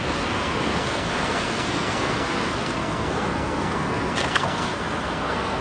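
Shallow surf washing in over the sand: a steady rush of breaking waves and foamy wash.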